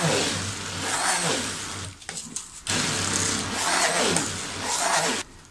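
Immersion (stick) blender grinding biscuit crumbs and butter together in a tall beaker, run in two bursts with a short pause about two seconds in. Its pitch falls again and again under the thick load, and it cuts off shortly before the end.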